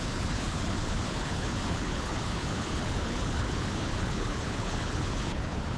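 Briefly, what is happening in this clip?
Rushing water of a flood torrent pouring over sandstone cascades, a reservoir overflowing with heavy spring runoff: a loud, steady, even rush.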